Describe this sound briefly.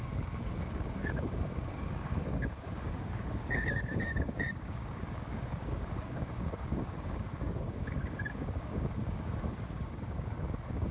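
Motorcycle on the move, its engine under heavy wind buffeting on the microphone.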